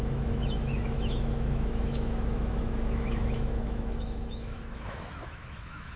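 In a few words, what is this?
car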